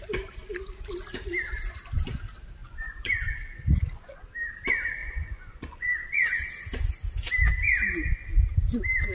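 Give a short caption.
A bird calling over and over.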